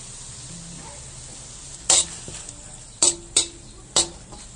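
Metal spoon stirring minced pork and pork intestines in a metal wok, knocking and scraping against the pan four times in the last three seconds over a faint sizzle of the meat frying.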